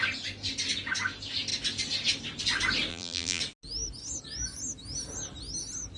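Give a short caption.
Nestlings begging from the nest.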